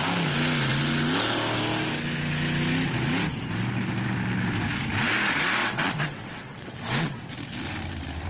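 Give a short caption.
Monster truck engine revving hard in repeated bursts, its pitch climbing and dropping as the truck throttles through wheelies on the dirt.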